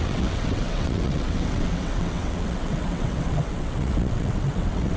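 Steady roar of a large waterfall and the fast white-water river below it, Upper Mesa Falls on the Henrys Fork, with wind rumbling unevenly on the microphone.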